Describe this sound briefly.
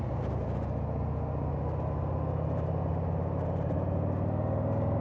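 Harley-Davidson Sport Glide's V-twin engine under way.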